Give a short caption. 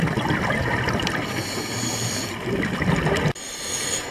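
Scuba regulator breathing underwater.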